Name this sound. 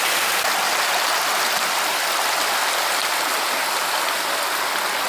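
creek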